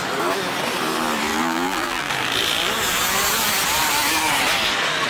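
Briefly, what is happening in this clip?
Several off-road enduro motorcycles revving and running through a dirt corner one after another.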